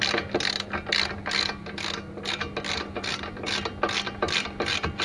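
Hand ratchet wrench clicking in short repeated strokes, about two to three a second, as it turns a nut on a car's front suspension knuckle.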